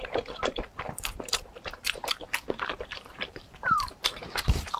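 Close-miked mouth sounds of eating thick spicy stir-fried rice noodles: wet chewing and smacking in a quick, irregular run of small clicks.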